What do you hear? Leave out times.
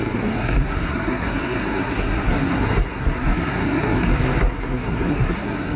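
ATV engine running at speed, ridden across sand, easing off briefly a few times.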